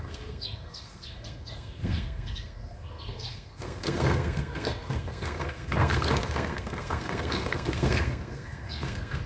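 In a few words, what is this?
plastic sack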